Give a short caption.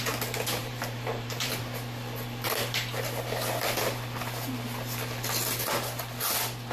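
Hands opening a Pokémon trading card collector box.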